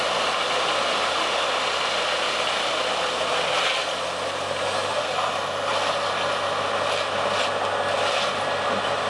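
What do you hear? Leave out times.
Morbark Model 30RXL wood chipper running under load, its engine and the chipping of logs making a loud, steady mechanical noise.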